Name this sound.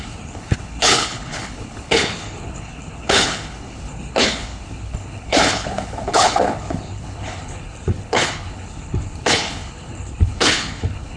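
knocking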